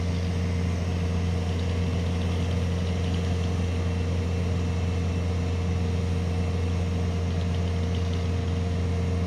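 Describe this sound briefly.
Two-stroke chainsaw cutting through a log, its engine pitch rising and falling under load.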